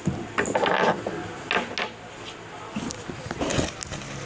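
Irregular light clicks and clatters of small plastic toys being handled, busiest in the first two seconds.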